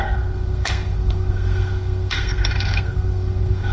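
Two sharp clicks about a second and a half apart, with a brief faint rattle after the second, as a Cricut knife blade housing is picked up and handled, over a faint steady hum.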